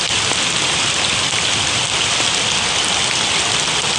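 Steady rain falling on a lake's surface: a dense, even hiss with scattered small drop ticks.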